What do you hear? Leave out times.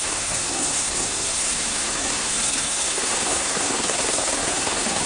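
HAL Dhruv twin-turboshaft helicopter running on the ground, a steady high turbine whine over dense rotor and engine noise.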